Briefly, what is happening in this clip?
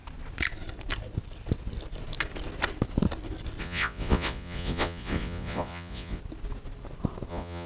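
Close-miked mouth sounds of a person eating fried chicken and rice by hand: biting, crunching and chewing, with many small sharp clicks throughout and a few louder bites.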